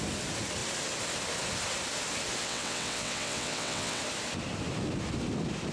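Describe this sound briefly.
Strong hurricane wind with rain, the gusts buffeting the microphone in low rumbles.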